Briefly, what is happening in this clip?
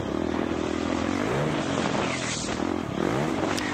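Dirt bike engine ridden hard off-road.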